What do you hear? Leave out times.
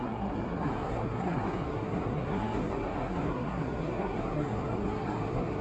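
Moscow Metro train running at a station platform.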